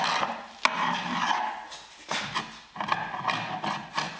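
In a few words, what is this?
chisel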